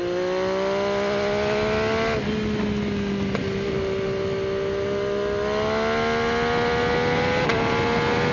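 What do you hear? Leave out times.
MV Agusta Dragster 800 RR's three-cylinder engine through a Fresco Trio Corse exhaust with dB-killer fitted, pulling under throttle at road speed. Its pitch climbs and drops back sharply several times, over steady wind rush.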